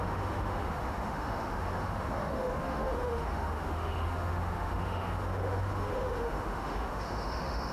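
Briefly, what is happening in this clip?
Steady outdoor rushing background with birdsong.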